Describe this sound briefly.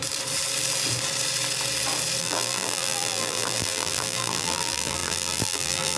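Stick (shielded metal arc) welding on a truck suspension trunnion shaft. There are a few sharp clicks as the rod is struck.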